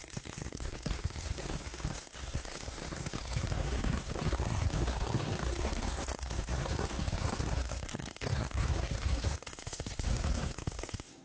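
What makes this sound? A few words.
MIG welder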